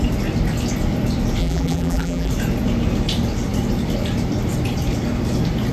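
Aquarium water trickling, with many small drips and bubble pops over a steady low hum from the tank's equipment.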